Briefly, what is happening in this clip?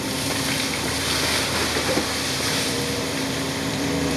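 Yanmar ViO55 mini excavator's diesel engine running steadily, its note shifting as the hydraulics work the boom and ditching bucket.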